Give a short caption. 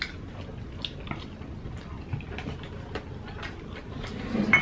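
Close-miked eating sounds: chewing and mouth clicks as two people eat noodles and fish with their fingers.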